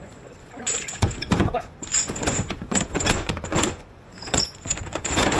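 Heavy steel tow chain clanking and rattling as it is handled and laid into a truck's storage compartment, a run of irregular metallic clanks.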